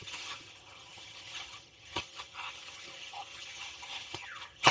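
Rustling of dry grass and leaves with a few sharp clicks or snaps, the loudest one just before the end.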